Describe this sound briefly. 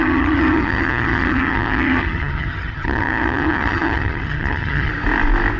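Motocross bike engine racing over a dirt track, revving up and dropping back as the rider works the throttle and gears, heard from a helmet-mounted camera. A few sharp knocks from bumps and landings cut through it.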